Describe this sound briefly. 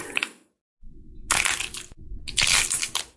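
A figure of dried plaster clay being cracked and crushed between the fingers.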